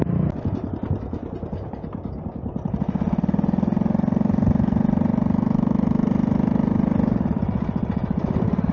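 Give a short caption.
Small motorbike engine running steadily.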